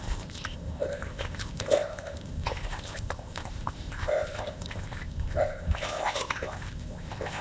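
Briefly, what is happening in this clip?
Water splashing and trickling in small, irregular splashes over a low steady rumble.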